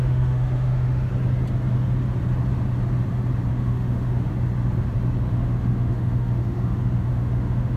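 Steady low drone of an SUV's engine and road noise heard from inside the cabin while driving.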